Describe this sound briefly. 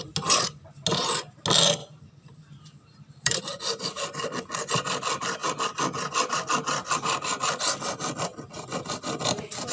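A flat hand file rasping back and forth across a rusty knife blade held in a clamp, filing off the rust. Fast continuous strokes.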